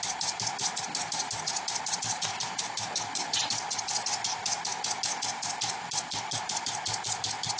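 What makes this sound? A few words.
paintbrush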